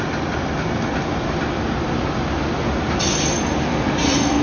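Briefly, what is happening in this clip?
Class 69 electric multiple unit pulling away.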